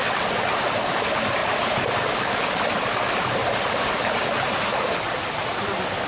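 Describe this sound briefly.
Shallow forest stream running over rocks.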